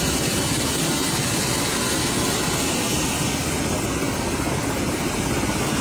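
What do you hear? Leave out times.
Steady noise of aircraft engines running on an airport apron, a continuous low rumble with a hiss above it.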